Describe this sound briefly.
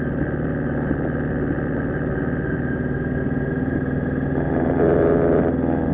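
1991 Yamaha FZR1000's inline-four engine running at a steady pace while riding.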